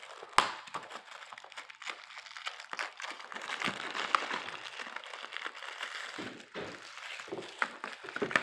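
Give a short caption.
Clear plastic shrink wrap being torn and peeled off a Blu-ray case, with continuous crinkling and many sharp crackles.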